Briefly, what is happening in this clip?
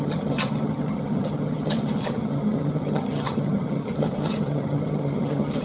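Kitchen knife slicing fried tofu (aburaage) into thin strips on a cutting board.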